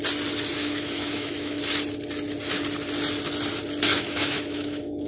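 Plastic oven bag crinkling and rustling as it is torn open, in irregular crackly bursts, over a steady low hum.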